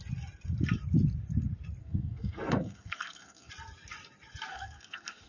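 Fishing net hauled in over the side of an outrigger boat and picked by hand: low, uneven knocks and rumbles in the first half, then lighter rustling and clicks.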